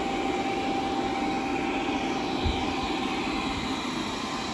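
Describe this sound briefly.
Cecotec Conga 3290 robot vacuum running in turbo mode, a steady whir of its suction fan and brushes that swells and fades as it moves about.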